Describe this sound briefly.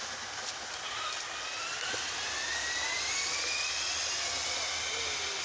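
Traxxas Slash 4x4 electric RC truck's motor whining as it accelerates away.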